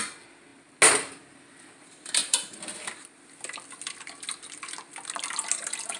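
Two sharp knocks of kitchen containers, then vegetable juice being poured and splashing for about five seconds.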